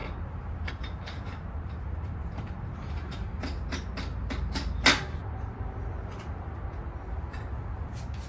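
Scattered sharp clicks and knocks of tools and bike parts being handled on a mountain bike in a repair stand, with one louder clack about halfway through, over a low steady background rumble.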